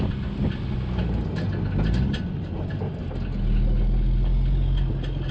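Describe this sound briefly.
A Sterling tri-axle dump truck's diesel engine pulls a loaded tag trailer, its note rising and falling.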